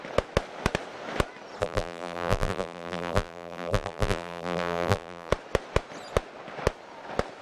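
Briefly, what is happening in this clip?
Aerial fireworks display.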